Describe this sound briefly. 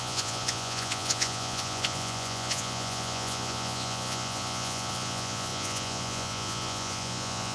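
Steady low electrical hum over faint hiss.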